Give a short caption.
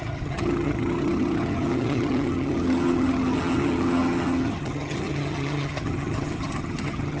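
Motocross bike engine running hard.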